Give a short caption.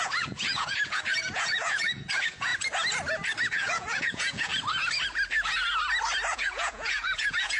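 A large group of fowl calling at once, a dense, continuous chorus of many short overlapping calls.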